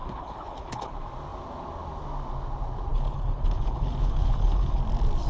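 Car engine and road noise heard from inside the cabin as the car pulls away and gathers speed; the low rumble grows much louder from about two seconds in.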